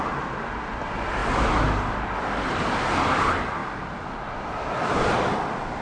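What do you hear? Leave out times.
Road traffic.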